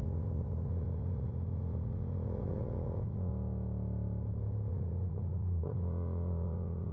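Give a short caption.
Yamaha YZF-R7's 689 cc parallel-twin through an SC-Project exhaust, ridden on the road.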